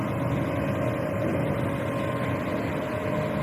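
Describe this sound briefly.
Diesel engine of a single-drum road roller (soil compactor) running steadily under load as the machine rolls, a heavy, even drone with a constant hum.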